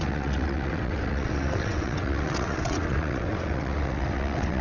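Steady low background rumble, with a few light clicks, the clearest about two and a half seconds in.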